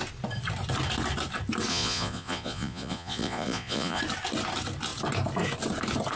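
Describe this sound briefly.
Cake batter beaten by hand in a bowl, the utensil clicking and scraping rapidly against the bowl's side, with a few brief pauses.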